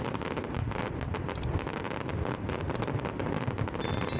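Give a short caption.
Aerial fireworks display: a dense run of shell bursts and cracks over a continuous deep rumble.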